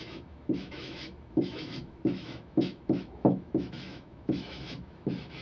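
A marker writing on a large paper sheet on a wall, in a dozen or so short scratchy strokes as a line of text is written out.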